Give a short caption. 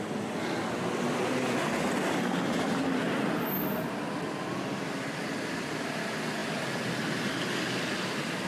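Road traffic.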